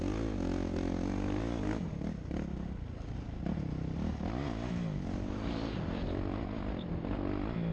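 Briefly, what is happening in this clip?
Motocross bike engine heard from the rider's helmet camera, revving up and down over and over as the throttle is opened and closed around the dirt track.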